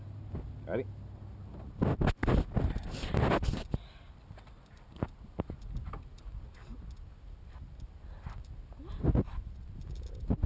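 Rustling and a cluster of knocks about one and a half to three and a half seconds in as a person is helped up out of a car seat, over a steady low rumble.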